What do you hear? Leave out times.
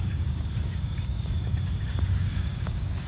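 Night insects calling in woodland.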